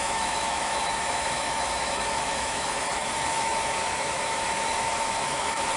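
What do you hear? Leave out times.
Spray tan machine's turbine blower running steadily, air and tanning solution hissing out of the handheld spray gun, with a steady high whine over the hiss.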